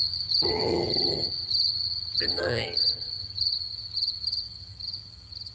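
Crickets chirping in an even rhythm, roughly every half second, gradually fading out near the end. A man's voice mutters briefly twice in the first half.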